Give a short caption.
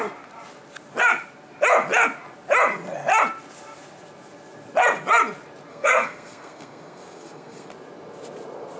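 A three-month-old mixed-breed puppy gives short, sharp play barks. There are about a dozen, in quick groups of one to three.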